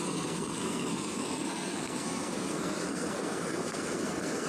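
Pumped water gushing from a large outlet pipe into a brimming tank: a steady, loud rush and splash.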